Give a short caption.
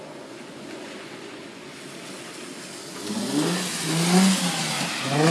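Nissan 350Z's 3.5-litre V6 revving hard as the car slides sideways on wet asphalt, with the tyres hissing through standing water.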